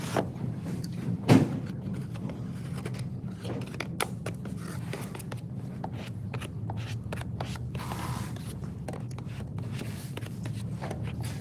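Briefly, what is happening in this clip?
Hand sanding of cured body filler on a plastic bumper with a sanding block: short, irregular scratchy strokes and light clicks, over a low steady hum.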